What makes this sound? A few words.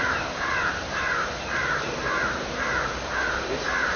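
bird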